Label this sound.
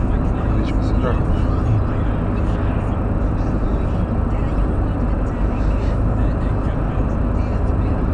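car interior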